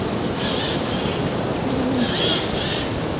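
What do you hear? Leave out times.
Alpacas humming.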